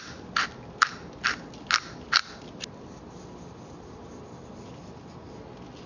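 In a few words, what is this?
pepper mill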